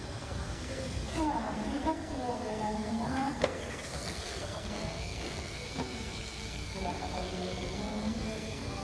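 Indistinct voices in a busy event hall over a steady hiss, with a few sharp clacks; a thin, steady high tone enters about halfway through.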